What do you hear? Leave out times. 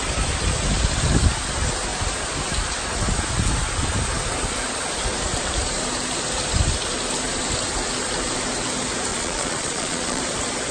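Rain falling during a tropical thunderstorm, a steady hiss.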